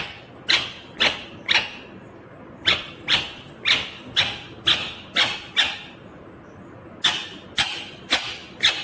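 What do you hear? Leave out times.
Indian ringneck parakeet squawking.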